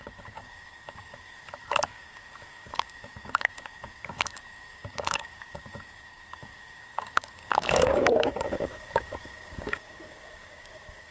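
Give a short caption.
Lake water splashing and gurgling around a speargun-mounted camera as a freediver moves at the surface, with many short sharp splashes.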